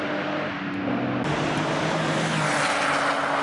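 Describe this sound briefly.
Straight-piped air-cooled flat-six of a 1971 Porsche 911 at full race use, passing and accelerating several times. The engine note climbs and drops with gear changes.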